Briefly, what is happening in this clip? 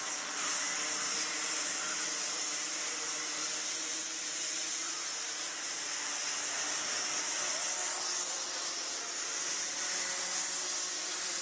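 Several racing karts' two-stroke engines buzzing at high revs as a pack laps the circuit, their overlapping pitches rising and falling as they pass.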